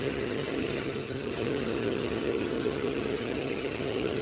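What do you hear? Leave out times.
Steady rushing noise with a low hum beneath it.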